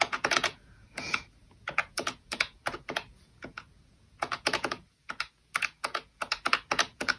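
Plastic keys of a desktop calculator being tapped in quick, irregular runs of clicks with short pauses between them, as figures are entered and added up.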